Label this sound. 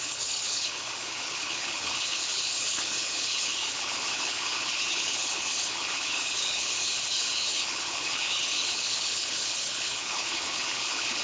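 rotary tool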